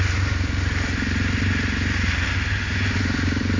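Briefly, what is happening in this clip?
Single-cylinder four-stroke ATV engine running under way on a dirt trail.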